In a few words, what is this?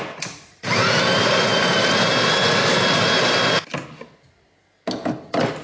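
coffee grinder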